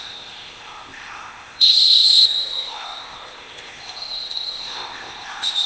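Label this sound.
whistle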